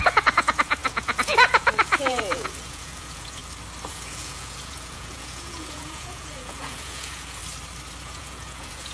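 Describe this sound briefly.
Bananas frying in hot oil in a pan, the oil sizzling steadily.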